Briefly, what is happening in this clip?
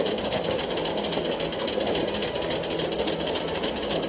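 Coal-fired 3.5-inch gauge LBSC Juliet live steam locomotive working hard up a steep grade: a rapid, steady beat of exhaust and running gear.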